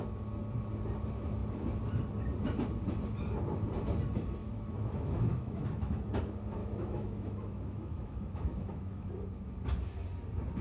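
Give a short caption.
Running sound heard inside the motor car of a JR 415 series (500 subseries) electric multiple unit: a steady drone from the traction motors and gearing, with the wheels clicking over rail joints.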